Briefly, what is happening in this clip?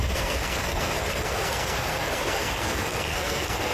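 Shallow river running over stones and gravel: a steady rush of flowing water.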